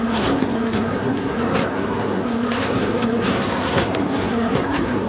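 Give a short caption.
Sheet of kitchen paper towel rustling and crinkling as it is handled and scrunched, in an uneven run of soft crackles.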